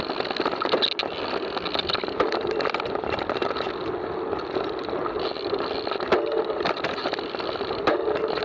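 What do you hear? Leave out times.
Mountain bike being ridden over a gravel road and dirt trail, heard from a camera mounted on the bike: steady tyre and rolling noise with frequent sharp rattles and knocks from the rough ground.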